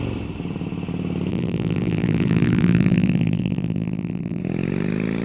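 Motorcycle engine running steadily, then revved with its pitch climbing near the end.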